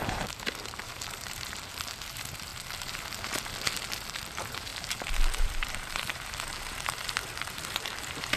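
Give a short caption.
Food sizzling in a cast iron Dutch oven over a wood campfire: a steady frying hiss dotted with sharp clicks and crackles.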